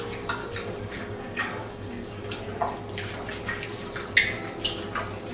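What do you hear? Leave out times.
Light, scattered clicks and taps of pig hooves on a hard tile floor over a steady camcorder hum and hiss.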